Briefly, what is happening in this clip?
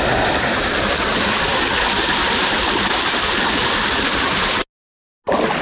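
Shallow creek water running steadily over rocks.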